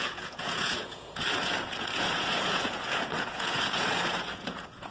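Tissue paper and a thin clear plastic bag rustling and crinkling as hands move them around inside a shoebox. Sharper crackles come about one and one and a half seconds in, and the rustling dies away near the end.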